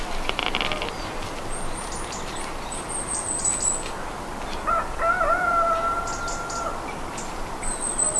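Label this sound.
animal call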